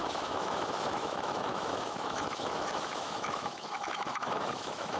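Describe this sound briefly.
Wind buffeting the microphone and water rushing and splashing past the hull of a sailing yacht under way: a loud, steady rush with a constant crackle.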